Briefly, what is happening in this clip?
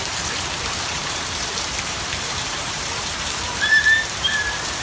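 Steady hiss of rain falling, with short, high, rising-and-falling whining cries of newborn puppies: single cries a couple of times early on.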